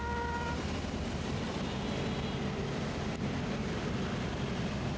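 Steady road noise from a moving vehicle on a wet road, with engine rumble and tyre hiss. A short horn honk sounds at the very start.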